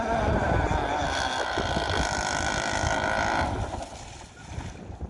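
Small two-stroke gas engine of an RC outrigger boat running at high revs, its pitch wavering slightly, then falling away suddenly a little over three and a half seconds in.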